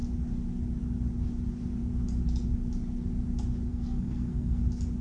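Steady low room hum and rumble, with a few faint, scattered clicks of laptop keyboard keys being typed.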